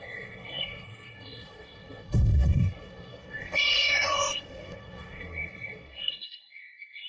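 A thump about two and a half seconds in, then a single cat meow lasting under a second, over faint bird chirps.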